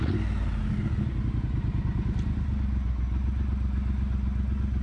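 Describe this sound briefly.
2017 Triumph Bonneville Bobber's 1200 cc parallel-twin engine through a British Customs Turn Out aftermarket exhaust, riding along a winding road with its note stepping up and down with throttle and gear changes.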